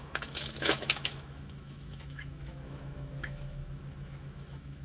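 Thin clear plastic sleeve crinkling and rustling as a small card pack is slid out of it by hand, in a few short crackles mostly in the first second and a half, then a couple of faint ticks of handling over a faint steady hum.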